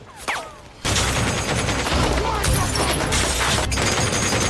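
Heavy automatic gunfire from a belt-fed machine gun. It breaks out suddenly about a second in and keeps up as a dense, continuous volley.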